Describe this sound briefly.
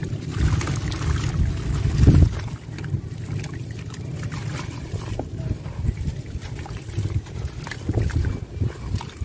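Wet sand-and-cement chunks being squeezed and crumbled by hand in a tub of water: sloshing, dribbling grit and scattered splashes over a steady low rumble.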